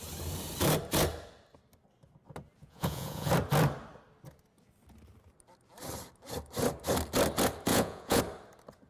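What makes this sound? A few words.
cordless driver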